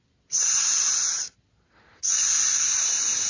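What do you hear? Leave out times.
Three hissing sounds.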